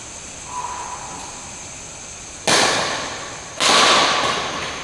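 Two sharp cracks of badminton rackets striking the shuttlecock about a second apart, the second louder, each ringing on in the hall's echo.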